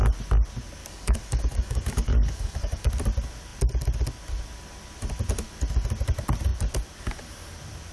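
Typing on a computer keyboard: irregular key clicks with dull thumps, stopping about seven seconds in.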